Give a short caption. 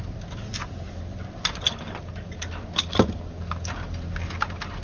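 Thin bamboo strips clicking, rattling and scraping against a woven bamboo basket as it is laced by hand: many light, irregular clicks over a steady low hum.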